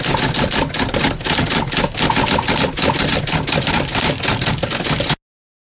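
Typewriter keys clattering in a rapid, uneven run of clicks for about five and a half seconds, then cutting off suddenly.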